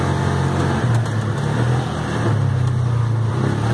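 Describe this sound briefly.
ATV engine running on the move over a dirt trail, heard from on board.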